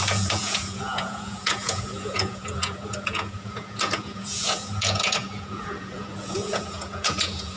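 Ratchet socket wrench clicking in irregular runs as car wheel nuts are snugged up by hand, with the odd metal clink of socket on nut, over a faint steady hum. The nuts are being run down tight before the car is lowered for final torquing.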